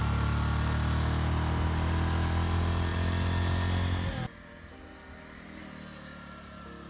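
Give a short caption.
Motorbike engine running steadily at riding speed, heard up close from the bike with a hiss of wind and road.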